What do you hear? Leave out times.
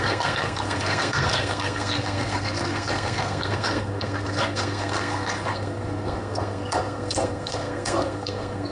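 Tomato paste frying in a little oil in a stainless-steel pan, stirred and pressed with a spoon that scrapes and taps on the pan's bottom.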